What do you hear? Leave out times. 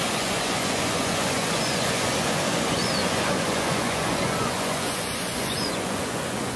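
Surf washing against the rocks below, with wind on the microphone, fills the sound steadily.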